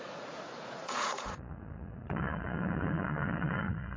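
Heavy steel ball dropped onto a phone's bare Gorilla Glass screen, shattering it: a short crash about a second in, then, more muffled, a second sharp impact just after two seconds followed by crackling of broken glass.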